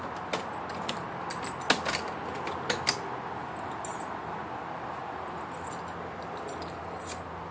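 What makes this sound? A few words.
car door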